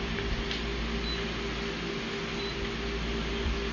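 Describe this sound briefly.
Office colour photocopier running with a steady mechanical hum and a low rumble, a faint tick or two over it.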